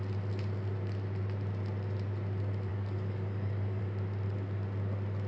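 Chicken fillet frying in a nonstick pan in very little oil: a steady sizzle with scattered small crackles, over a steady low hum.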